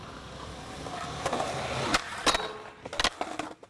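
Skateboard wheels rolling on concrete, growing louder. About two seconds in come three sharp clacks as the board hits the handrail and falls to the concrete: a bailed rail trick.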